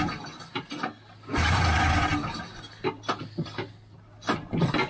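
Cold start of a Polaris TX340 snowmobile's two-stroke engine on full choke, cranked by its recoil starter rope. The end of one pull comes as the sound opens and a second full pull about two seconds in, with small clicks and knocks between; the engine does not catch.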